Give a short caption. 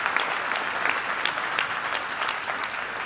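Audience applauding.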